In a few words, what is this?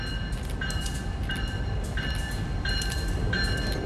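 locomotive bell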